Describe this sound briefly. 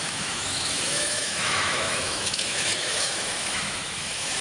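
1/32-scale slot cars racing on a multi-lane routed track.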